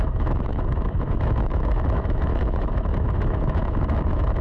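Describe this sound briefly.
Go-kart engine running loud and steady at racing speed, heard from an onboard camera on the kart.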